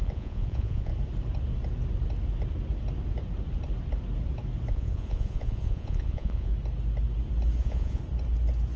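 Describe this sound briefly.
A car wading slowly through deep floodwater, heard from inside the cabin.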